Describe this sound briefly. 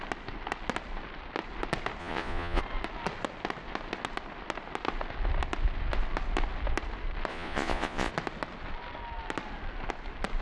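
Fireworks display: a continuous rapid string of aerial shell bursts and crackling.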